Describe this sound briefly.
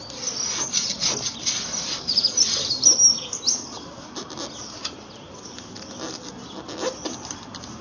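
Metal scraper scraping old sealant out of a stainless steel pond's corner joint, a continuous rough scratching made of many short strokes.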